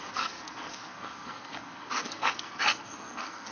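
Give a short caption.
A bulldog-type dog (Brabanter bullebijter) giving short, sharp barks in quick, irregular succession as it lunges and jumps at a ball hung from a rope.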